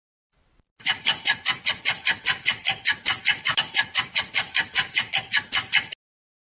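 Rapid, even ticking at about five ticks a second, clock-like. It starts about half a second in and cuts off suddenly shortly before the end.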